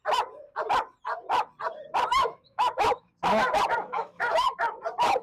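Pit bull barking aggressively at another dog, a rapid run of short, loud barks that come closest together about three and a half seconds in.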